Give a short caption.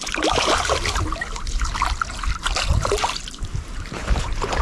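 Hooked smallmouth bass thrashing at the surface of shallow river water, splashing.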